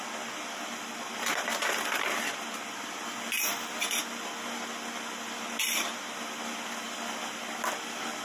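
Small parts being set down on a workbench: a perforated metal mesh strip and loose washers clatter, with a few short knocks, and a small tub is put down with one sharp knock near the end. A low steady hum runs underneath.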